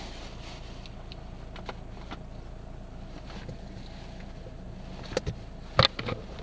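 Steady low rumble of a car driving slowly, heard from inside the cabin, with two sharp knocks near the end, the second louder.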